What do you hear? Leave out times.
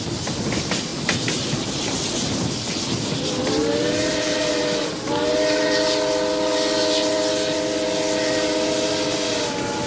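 Reading 2102, a T-1 class 4-8-4 steam locomotive, blowing its chime whistle in two long blasts, each a chord of several tones that slides up as the whistle opens and sags down as it closes. A steady rushing noise of the running train carries on underneath.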